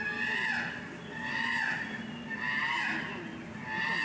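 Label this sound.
chimpanzee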